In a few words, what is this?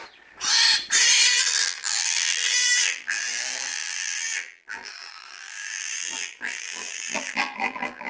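animal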